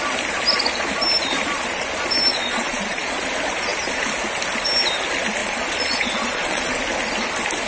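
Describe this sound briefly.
Shallow river running over rocks: a steady, gentle flow, with brief high chirps scattered through it.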